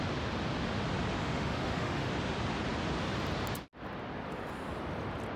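Steady rushing noise of the Vøringsfossen waterfall, a big waterfall heard across the gorge. It cuts out for an instant about three and a half seconds in, then returns slightly quieter.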